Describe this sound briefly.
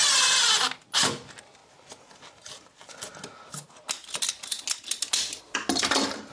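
Knocks, taps and clicks of PVC conduit, fittings and hand tools being handled and fitted.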